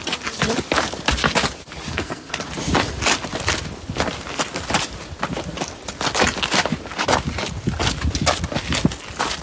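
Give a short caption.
Footsteps scuffing and crunching on a gritty dirt-and-sandstone trail, an irregular run of steps throughout.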